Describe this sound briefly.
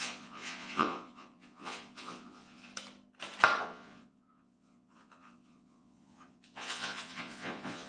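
Handling of steel pastry tubes and cialdoni shells on a parchment-lined metal baking tray: a few sharp metallic clinks and knocks, with soft scraping and rustling as a knife blade trims the pastry edges.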